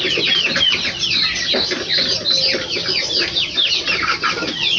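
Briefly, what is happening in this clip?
A flock of young chickens cheeping without pause, many short high falling peeps overlapping one another.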